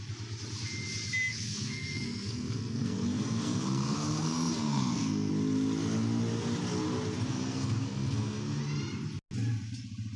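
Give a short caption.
Honda CG125 motorcycle's single-cylinder four-stroke engine being revved up and down during a tune-up, its pitch rising and falling.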